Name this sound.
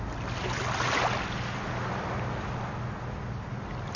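sea waves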